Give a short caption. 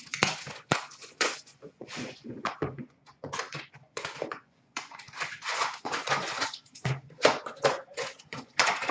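Hockey card pack wrappers crinkling and tearing as packs are ripped open, with cards handled.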